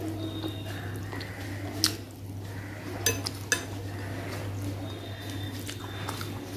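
Fingers mixing rice and curry on a glass plate, with a few sharp clicks against the glass about one and a half seconds in and twice more about a second later, and soft chewing, over a steady low hum.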